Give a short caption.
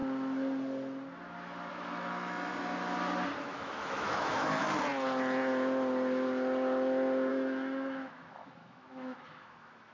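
3-litre BMW E30 hillclimb race car's engine at high revs under hard acceleration. Its note jumps in pitch at each gear change.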